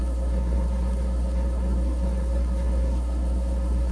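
Steady electrical mains hum with a faint buzz on the sound feed, unchanging, with no other sound over it.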